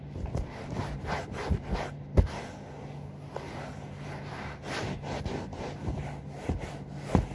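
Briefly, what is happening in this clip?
Scrubbing a sofa's upholstery by hand with a cloth: a run of quick, irregular rubbing strokes.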